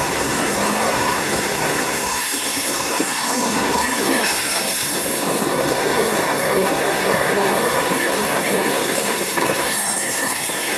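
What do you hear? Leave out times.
Freight train of covered hopper cars rolling past close by: a steady loud rumble and rattle of steel wheels on rail.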